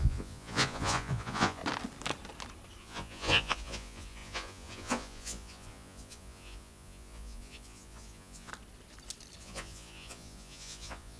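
Ferrets scrabbling and pattering about on bedding, with light scratches and rustling of fabric. Busiest in the first half, then scattered scratches. A muffled bump at the very start.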